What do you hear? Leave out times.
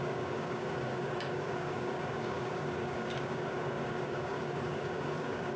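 Sharp metallic taps and knocks as an aluminium knob casting is set and seated in a lathe chuck.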